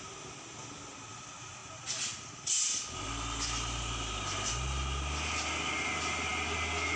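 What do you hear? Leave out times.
Heavy diesel dump truck engine pulling up a steep grade under load.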